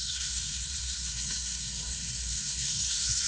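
Raw chicken breasts sizzling as they are laid into a skillet of hot oil, the sizzle growing louder as more pieces go in.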